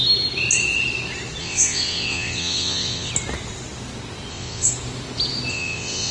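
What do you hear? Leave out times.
Wild songbirds singing and calling.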